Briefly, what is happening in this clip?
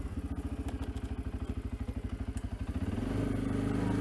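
CFMoto CForce ATV's single-cylinder engine under load pushing a snow plow blade.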